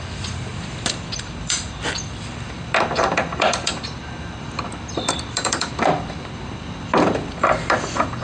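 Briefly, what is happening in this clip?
Light metallic clicks and clinks of a socket and small wheel hardware being handled at a lawnmower's rear wheel hub.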